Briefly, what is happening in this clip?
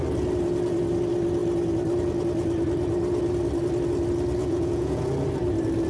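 A McLaren-Honda Formula One car's engine idling loudly at a steady pitch. The throttle is blipped briefly a few times, making short rises and falls in the engine note.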